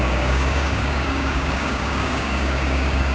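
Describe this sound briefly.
Diesel engine of a heavily loaded Mitsubishi truck running as it drives slowly up the steel ramp onto the ferry's vehicle deck and passes close by.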